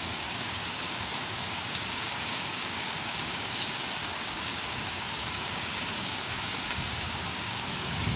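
Heavy summer rain falling steadily onto leaves, grass and pavement, with a few individual drop ticks. A low rumble of thunder starts near the end.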